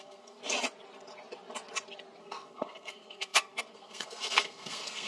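Close-miked eating of rice noodles in soup: scattered wet mouth clicks, chewing and short slurps, with a longer hissing slurp near the end.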